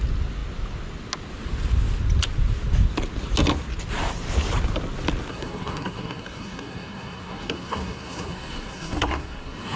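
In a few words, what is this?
wind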